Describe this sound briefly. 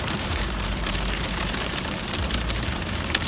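Heavy rain drumming on a car's roof and windshield, heard from inside the cabin.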